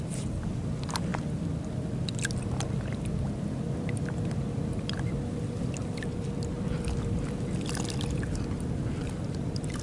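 Steady low rumble of open-air ambience on the water, with a faint steady hum underneath and scattered small clicks and ticks.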